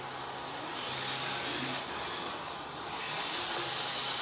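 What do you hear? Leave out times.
Electric RC touring cars running on the track: a hiss of motors and tyres that swells and fades several times as the cars pass.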